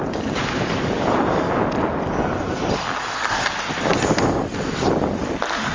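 Steady rush of wind over the microphone of a camera worn by a skating hockey player, mixed with the scrape of skate blades on the ice.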